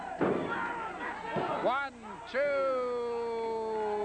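A heavy body hitting the wrestling ring mat with a loud slam about half a second in. About two seconds later comes one long drawn-out yell from a voice.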